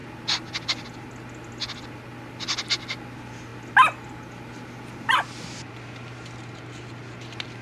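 Two short, high, dog-like yips about a second and a half apart, each falling in pitch, preceded by a few faint clicks of paper and handling.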